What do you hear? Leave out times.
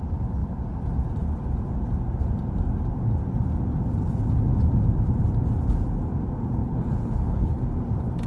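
Steady low rumble of a car's engine and tyres on the road, heard from inside the moving car.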